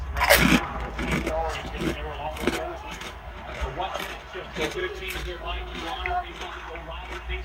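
A ridged Ruffles potato chip being bitten with one crunch about half a second in, then chewed with faint, irregular crunching.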